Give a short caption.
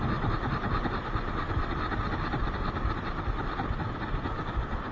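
A conventional fishing reel being cranked steadily to retrieve line, its gears giving a rapid, even ticking whir over a low steady rumble.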